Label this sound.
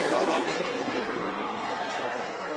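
model jet turbine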